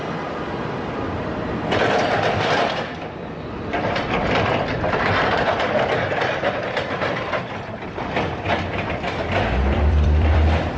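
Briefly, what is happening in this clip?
Busy city street traffic.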